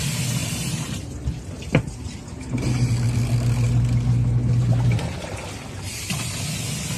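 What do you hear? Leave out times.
Tap water running steadily into the tub of a 4 kg twin-tub washing machine as it fills.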